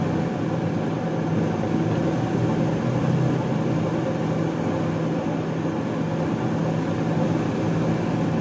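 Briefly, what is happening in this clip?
Car engine idling, heard from inside the cabin: a steady low hum that swells and eases a little, with a few faint clicks.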